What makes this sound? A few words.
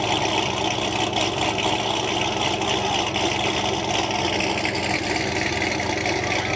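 car engine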